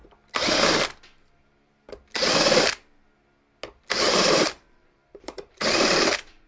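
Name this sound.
cordless drill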